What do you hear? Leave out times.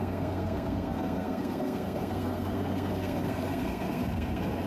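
Kubota DC-70 combine harvester's diesel engine running steadily while the machine cuts rice, with a low hum. It grows gradually louder as the harvester approaches.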